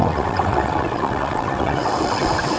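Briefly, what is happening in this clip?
Underwater ambience heard through a GoPro housing resting on the seabed: a steady muffled hiss, with scuba divers' exhaled regulator bubbles burbling up in short bursts several times.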